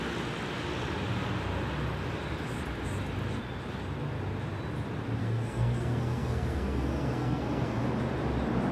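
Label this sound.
elevator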